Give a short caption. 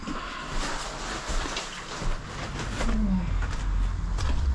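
Flattened cardboard, boxes and papers being shifted and dropped onto a pile.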